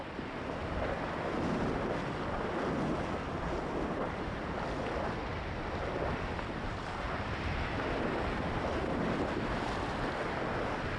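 Ocean surf washing up over shallow sand, mixed with steady wind noise buffeting the microphone.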